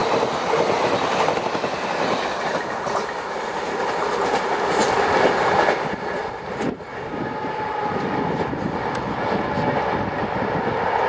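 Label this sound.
train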